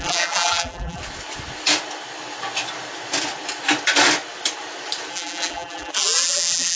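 Scattered knocks and clatter of sheet-metal engine tin as a VW fan shroud is lifted off and set aside. About six seconds in, an angle grinder is switched on and spins up with a rising whine, then runs free with a loud steady hiss.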